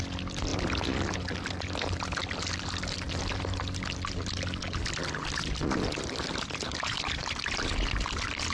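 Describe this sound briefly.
Many catfish writhing and flopping together in shallow mud and water: a dense, continuous wet crackling and splashing.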